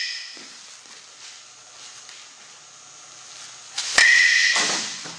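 Two hits of a baseball off a metal bat, about four and a half seconds apart. Each is a sharp crack followed by about a second of ringing ping from the bat that fades out.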